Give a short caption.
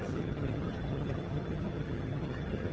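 Railway station ambience: a steady low rumble with the indistinct chatter of people nearby.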